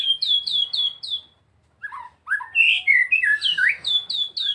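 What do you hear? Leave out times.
Caged white-rumped shama (Nias murai batu) singing.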